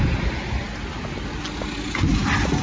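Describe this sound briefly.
Rustling and handling noise of someone moving around a car's seats with a phone camera.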